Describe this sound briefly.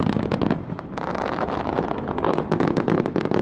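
Fireworks display.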